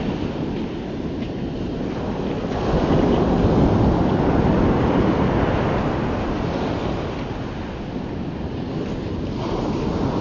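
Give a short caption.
Ocean surf breaking and washing up a sandy beach, swelling and easing wave by wave, with wind rumbling on the microphone.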